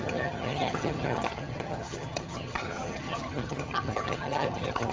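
Pickleball paddles hitting the hollow plastic ball in a rally: short knocks roughly a second apart, over faint spectator chatter.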